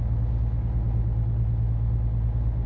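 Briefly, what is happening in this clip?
An inland cargo barge's diesel engine running under way with a steady low drone.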